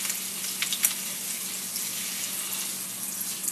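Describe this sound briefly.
Tap water running from a gooseneck faucet into a sink, splashing as a newborn's hair is rinsed under the stream, with scattered small splashes and drips. A faint low steady hum sits underneath.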